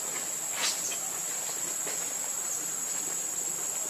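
Insects calling outdoors: a steady, high-pitched drone that runs without a break, with a few faint small sounds over it.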